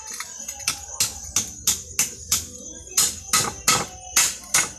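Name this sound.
hammer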